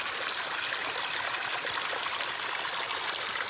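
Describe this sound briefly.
Small stream of water running steadily over rocks.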